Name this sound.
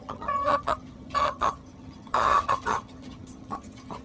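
chicken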